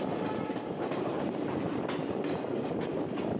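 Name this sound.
train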